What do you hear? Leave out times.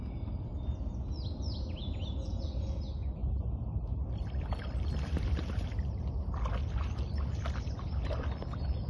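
A songbird sings repeated short phrases of quick falling notes over a steady low rumble.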